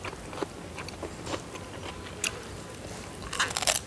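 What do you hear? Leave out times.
Chewing and biting, with irregular crunches and wet mouth clicks, as a person eats boiled vegetables and rice.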